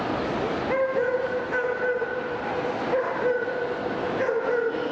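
A dog whining in drawn-out, slightly wavering cries that start about a second in and carry on, breaking and restarting every second or so, over the hubbub of a crowded hall.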